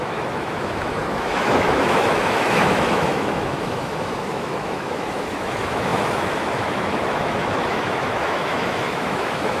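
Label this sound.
ocean waves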